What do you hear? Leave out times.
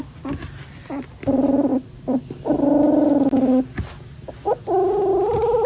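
Three-week-old golden retriever puppy vocalizing in a string of short, wavering trills and whines.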